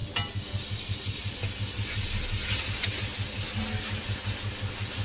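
Water poured into masala frying in a hot kadai, sizzling and hissing as it turns to steam, while a metal spatula stirs the paste. The water is added to keep the spice paste from sticking as it fries.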